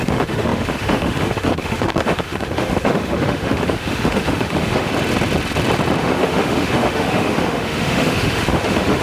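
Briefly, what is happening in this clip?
BSA WM20 single-cylinder side-valve motorcycle engine running steadily at road speed, heard from the rider's seat, with wind noise on the microphone.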